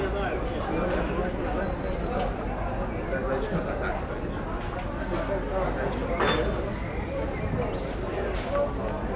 Maribor, Vodnikov Trg, market - cafe Branjevka
sunday market, white tables, blue chairs, coffee cup from Yugoslavia times, pigeons ... bistro Branjevka is one of few old style cafes in town, women carries coffee also to the vegetables and fruit sellers, some of them farmers, most of them re-sellers ...